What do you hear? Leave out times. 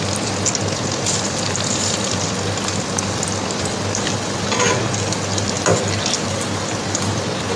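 Rice pakoda (leftover rice and gram-flour fritters) deep-frying in hot oil in a kadai: a steady sizzle with crackles throughout.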